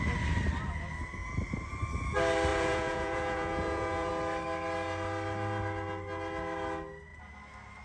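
Fire truck siren wailing over engine rumble. About two seconds in, the truck's air horn sounds one long, steady blast of about five seconds that cuts off suddenly, leaving the siren going faintly.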